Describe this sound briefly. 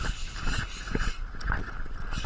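Horses' hooves knocking irregularly on a sandy trail, heard from the saddle, under a constant low rumble and bumping from the camera riding with the horse.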